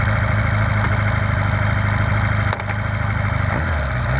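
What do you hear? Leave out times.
1978 Honda GoldWing's flat-four engine idling steadily.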